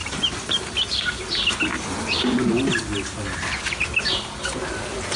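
Young white broiler chickens peeping: many short, high, falling chirps, scattered and overlapping, with a few clicks among them.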